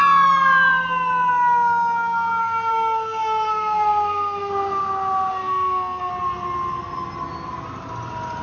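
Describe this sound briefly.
Sirens of an ambulance and a fire department squad in a rapid yelp.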